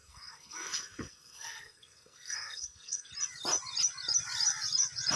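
A small bird calling in a quick series of high chirps, about six a second, over rustling and scraping in dry undergrowth. Two sharp knocks near the end, the second the loudest.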